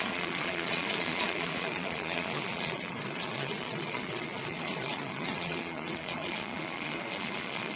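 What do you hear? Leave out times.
Hengxin double-output napkin tissue making machine running with its main motor on: a loud, steady mechanical din that holds even throughout.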